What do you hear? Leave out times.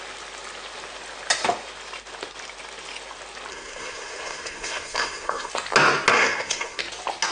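Pot of red pepper stew sizzling and bubbling.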